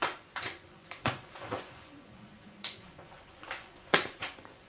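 Whiteboard markers being handled: a dozen or so sharp plastic clicks and taps, irregularly spaced, the loudest about four seconds in.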